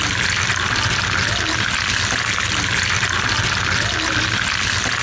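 Breaded chicken nuggets deep-frying in hot oil: a steady sizzle with many small crackling pops.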